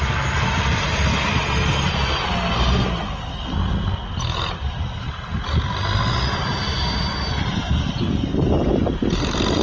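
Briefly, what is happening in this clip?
Kubota M6040 tractor's diesel engine running steadily while it pulls a disc plow through wet paddy soil.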